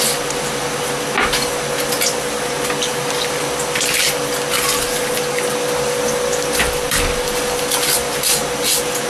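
Kitchen knife working along a conger eel on a wooden cutting board: two sharp knocks of the blade on the board and several short scrapes as it is drawn through the fillet, the loudest scrape near the end, over a faint steady hum.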